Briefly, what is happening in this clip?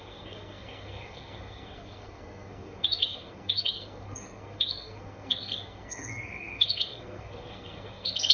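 Caged European goldfinch singing in the Moroccan Marrakchi style. It starts with a few short, separate high notes.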